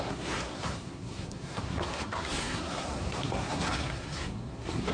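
Footsteps on dead leaves and twigs, with irregular cracks and rustles as the litter is trodden on.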